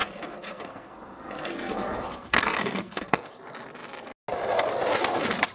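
Skateboard wheels rolling on rough concrete, with sharp board clacks and a loud clatter about two and a half seconds in. The sound cuts out abruptly just past four seconds, then rolling picks up again.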